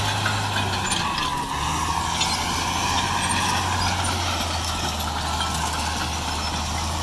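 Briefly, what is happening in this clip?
Heavy diesel engine of a bulldozer running under load.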